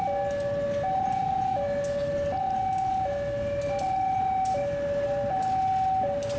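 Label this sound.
level crossing alarm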